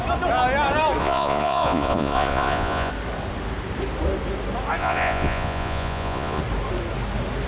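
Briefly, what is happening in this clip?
Footballers shouting calls to each other across the pitch in short bursts, with the occasional thud of the ball being kicked, over a low steady stadium background.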